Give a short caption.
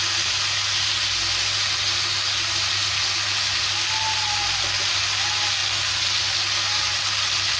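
Pumpkin pieces frying in ghee in a kadhai: a steady, even sizzle.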